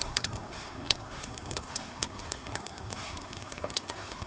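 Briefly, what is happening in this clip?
Birch logs and kindling burning in a wood-fired oven, crackling with many sharp, irregular pops over a faint low hum.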